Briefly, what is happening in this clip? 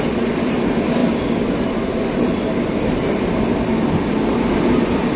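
Passenger train running at speed, heard from the open doorway of a coach: a steady rumble of wheels on the rails.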